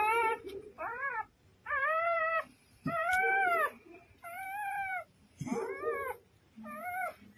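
Newborn puppy crying: a run of about seven short, high-pitched, meow-like cries. Each rises and falls in pitch and lasts under a second.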